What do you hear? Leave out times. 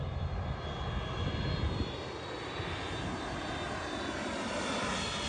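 Delta twin-engine jet airliner on final approach.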